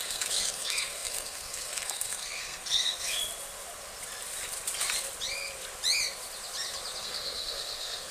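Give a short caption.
Small birds chirping: many short, high chirps in quick clusters.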